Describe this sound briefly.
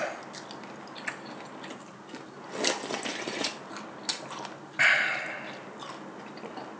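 Close-miked eating: chopsticks clicking against bowls and plates, chewing and wet mouth sounds, in short scattered bursts.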